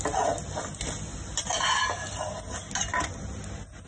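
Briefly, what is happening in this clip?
Flat metal spatula scraping and tapping against a nonstick frying pan as browned cutlets are slid up and lifted out, with a few sharp clicks and a faint sizzle of frying oil.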